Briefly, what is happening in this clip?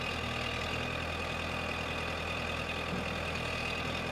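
1998 Ford 655E backhoe loader's diesel engine running steadily with an even, unchanging note while the loader is worked.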